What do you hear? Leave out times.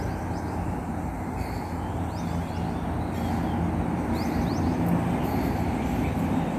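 Outdoor garden ambience: scattered short high bird chirps and insect calls.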